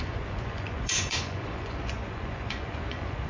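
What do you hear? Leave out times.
Click-type torque wrench breaking over at its set torque as the camshaft cap bolts on a Kawasaki KFX 400 cylinder head are tightened in stages.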